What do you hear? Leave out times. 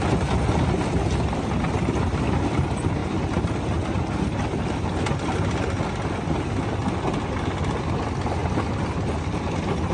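Rock crusher running with a load of stones, crushing and grinding them: a continuous deep rumble thick with cracking and rattling.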